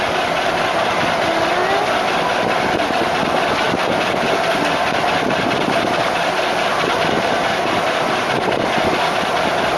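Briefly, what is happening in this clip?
Aerial ropeway machinery running: a steady mechanical hum with faint, irregular clicks and knocks.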